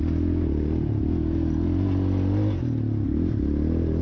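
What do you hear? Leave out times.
Race ATV engine revving up and down again and again as it is ridden hard over a cross-country trail, with knocks and rattles from the machine over rough ground.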